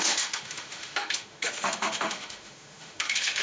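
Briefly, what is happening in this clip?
Metal tools scraping, prying and clinking against the cast aluminium case of a Subaru Lineartronic TR690 CVT as the case halves are worked apart at the dowel pins. Irregular runs of metallic clanks and scrapes, with short pauses between them.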